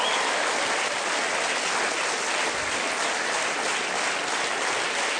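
Studio audience applauding, a dense steady clatter of many hands clapping, with a cheer fading out in the first moment.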